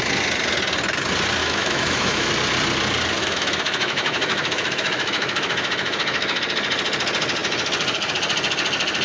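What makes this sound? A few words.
engine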